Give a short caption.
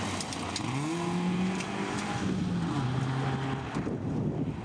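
Audi 80 B4 quattro rally car's engine driven hard on loose gravel, its note rising through the gears and falling back on lifts and gear changes again and again, with tyre and gravel noise underneath.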